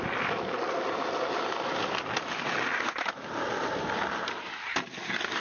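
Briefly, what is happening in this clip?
Skateboard wheels rolling over concrete, with sharp clacks of the board hitting the ground scattered throughout.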